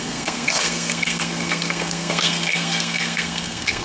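Light metallic clicks and clinks, scattered irregularly, from a camshaft sprocket and cam chain being handled and fitted into a four-stroke dirt bike's cylinder head, over a faint steady low hum.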